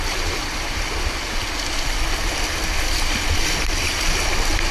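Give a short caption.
Rushing whitewater around an inflatable kayak running a rapid, with wind buffeting the microphone.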